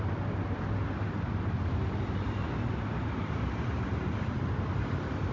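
Steady road traffic noise from cars driving along a multi-lane city avenue.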